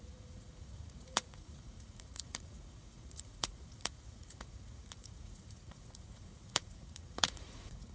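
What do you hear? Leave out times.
Log campfire crackling, with sharp, irregular pops and snaps of burning wood, about fifteen of them.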